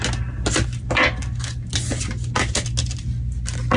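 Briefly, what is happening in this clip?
Tarot cards being shuffled by hand.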